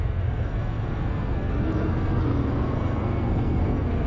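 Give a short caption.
Kawasaki Versys 650 parallel-twin engine running at a steady cruising speed, heard from the bike with wind and tyre noise, holding an even level throughout.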